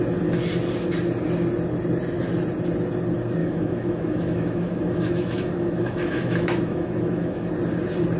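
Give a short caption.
A steady low hum with a few held tones, with a few faint clicks scattered through it.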